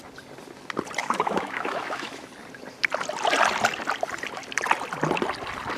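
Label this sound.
kayak paddle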